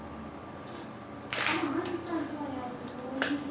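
A few sharp clicks from a computer keyboard and mouse being used at a desk. About halfway through there is a brief, indistinct voice.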